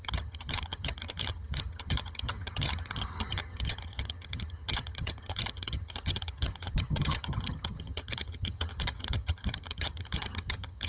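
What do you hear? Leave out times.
A runner's footfalls jolting a head-mounted action camera.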